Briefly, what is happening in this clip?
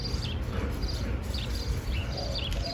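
Small birds chirping repeatedly, with two runs of quicker, lower notes, over a steady low background rumble.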